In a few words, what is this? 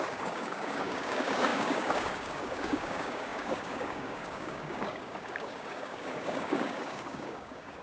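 water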